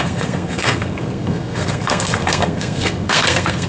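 Paper backing and transfer tape of vinyl lettering being peeled and handled: a series of short, dry paper rustles and crackles, the loudest about three seconds in.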